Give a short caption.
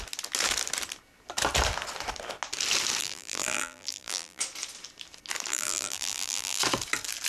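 Packaging crinkling and tearing, handled in irregular bursts of rustling.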